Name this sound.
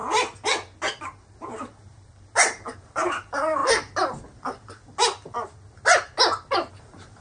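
dog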